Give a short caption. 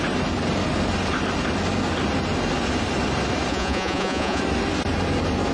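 WEIMA WLK15 single-shaft shredder running under load, its knife rotor tearing and grinding pulp material: a steady, dense grinding noise over a low drone.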